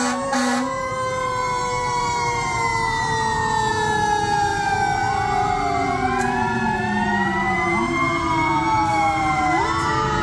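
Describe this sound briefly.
Several fire truck sirens wailing at once, their pitches rising and falling out of step with each other.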